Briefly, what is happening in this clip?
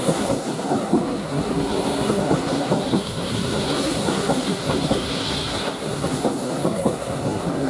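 Kintetsu 23000 series Ise-Shima Liner electric train passing close by at low speed, its wheels clicking over the rail joints in quick, uneven runs over a steady rolling rumble.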